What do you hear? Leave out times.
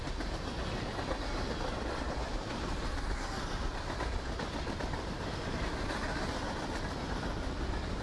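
Freight cars of a long mixed freight train rolling past close by: a steady, loud rumble of steel wheels on rail that holds even throughout.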